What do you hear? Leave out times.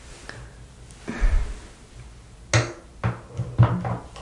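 Scattered soft clicks and taps from makeup items being handled, about five in all.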